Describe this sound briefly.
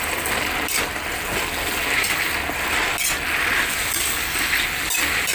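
Leafy greens sizzling as they are stir-fried in a metal wok.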